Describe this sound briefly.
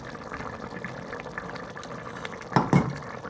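Pot of meat broth boiling, a steady bubbling and crackling, as lumps of peanut paste are added. A few spoon knocks against the stainless steel pot come through it.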